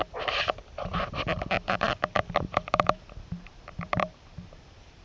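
A Spiegel Relaskop's spring-loaded clicker being pressed over and over, releasing and braking the internal scale dial. It makes a quick run of sharp clicks for about three and a half seconds, then a few scattered clicks.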